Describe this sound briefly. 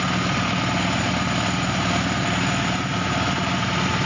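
A power rice thresher running steadily: its small engine and spinning threshing drum hum at a constant speed.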